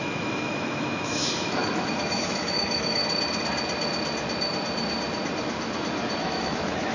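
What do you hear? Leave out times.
CNC lathe running while turning a metal flange.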